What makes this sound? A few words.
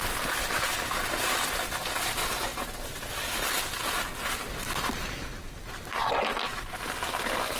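wrapping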